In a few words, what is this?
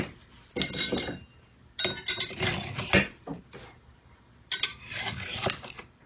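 knives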